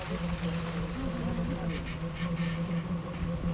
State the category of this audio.
Sound effects > Vehicles